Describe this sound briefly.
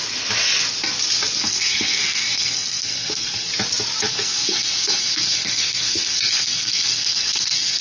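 Chopped vegetables sautéing in hot oil in a pan, a steady sizzle. Irregular sharp clicks come from a utensil stirring against the pan.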